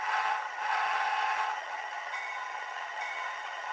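Soundtraxx Tsunami sound decoder in an HO-scale E8 model locomotive playing its five-chime air horn through tiny speakers: a short blast, then a longer one. A little over two seconds in, the locomotive bell starts ringing about once a second.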